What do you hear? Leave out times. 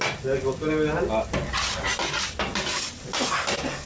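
Kottu roti being chopped and tossed with two flat metal kottu blades on a hot iron griddle: irregular metal clanks of the blades striking the griddle over a steady frying sizzle.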